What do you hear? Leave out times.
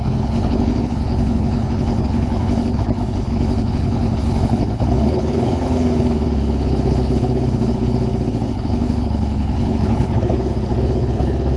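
Suzuki GS550's air-cooled inline-four engine idling, its note shifting slightly a few times. The engine has an air leak at a carburettor intake rubber and a hole in the exhaust.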